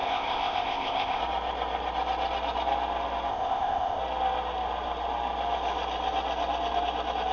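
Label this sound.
model locomotive sound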